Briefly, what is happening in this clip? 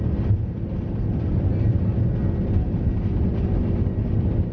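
Airbus A330-200's twin jet engines at takeoff thrust, heard from inside the cabin: a loud, steady roar with a low rumble and a steady hum.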